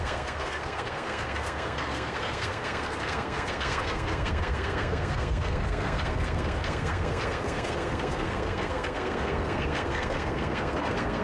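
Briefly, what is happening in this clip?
Narrow-gauge steam train running past, with a steady rumble and many quick clicks from the wheels over the rail joints.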